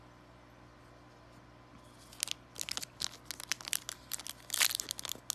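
Foil booster-pack wrapper of a Yu-Gi-Oh! Toon Chaos pack being crinkled and torn open by hand: a quick, irregular run of sharp crackles starting about two and a half seconds in, after a faint steady hum.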